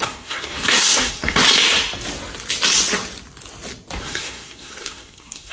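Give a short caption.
Hands squeezing, pressing and kneading a large mass of slime: wet squishing with crackly clicks, coming in bursts with quieter pauses between.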